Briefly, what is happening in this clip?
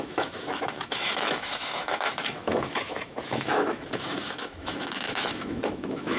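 Paper pages of a mediabook's bound booklet being leafed through by hand: soft, irregular rustles and page flips.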